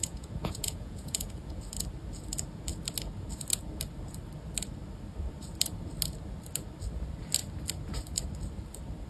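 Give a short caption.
Final-instar Asian swallowtail caterpillar chewing a leaf.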